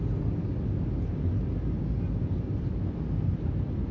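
Cabin noise inside an Airbus A319 airliner on approach, heard from a window seat over the wing: a loud, steady, low rumble of engines and airflow.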